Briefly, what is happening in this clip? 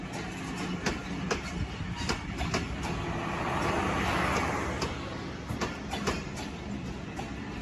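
Intercity passenger train coaches rolling past close by, their wheels clacking over the rail joints in an uneven run of sharp clicks over a steady rumble.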